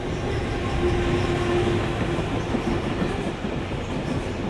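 JR Freight EF210 electric locomotive passing close by with a container freight train: a steady rumble and clatter of wheels on the rails. A steady hum rises out of the rumble for a couple of seconds about half a second in.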